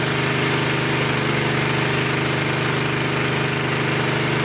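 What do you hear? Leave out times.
Ryobi gas pressure washer's engine running steadily under load, with the hiss of the high-pressure jet striking concrete.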